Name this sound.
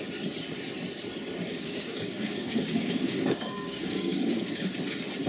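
steam train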